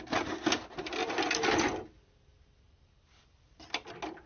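A VCR's tape mechanism clattering and clicking as it engages playback: a quick run of mechanical clicks for about two seconds, then near quiet, then a few more clicks near the end.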